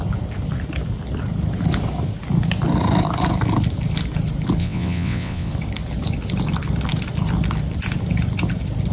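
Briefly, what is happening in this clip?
Two cats licking lickable puree treats from squeeze tubes: quick wet licking and smacking clicks over a steady low hum.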